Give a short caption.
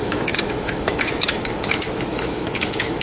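Light metallic clicks and taps of a wrench on the cylinder base nuts of a Yamaha Banshee twin as they are run down the studs.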